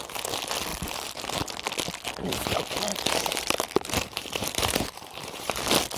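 A small plastic packaging bag crinkling and tearing as it is opened by hand, a dense run of irregular rustles and crackles.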